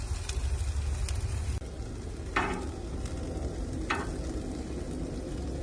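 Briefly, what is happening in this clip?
Chicken leg quarters sizzling on the grate over a charcoal fire, a steady hiss with a low rumble underneath.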